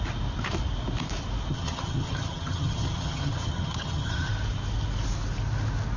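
Gloved fingers faintly scraping and digging in loose soil and straw, with a few sharp little clicks as clods and bits are moved.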